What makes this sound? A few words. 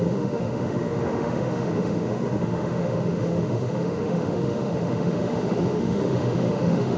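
blowtorch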